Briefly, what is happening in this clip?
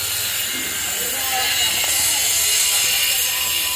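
A steady hissing noise that grows steadily louder, over a low hum, with faint voices underneath.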